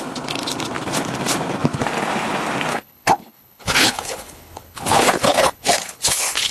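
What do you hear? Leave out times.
Close food-handling sounds in a series of short cuts: crackling and scraping of plastic containers and packaging as food is poured and handled.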